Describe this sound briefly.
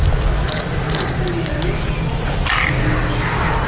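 Scattered light clicks and taps of a spoon and dish while mayonnaise sauce is spooned onto burgers.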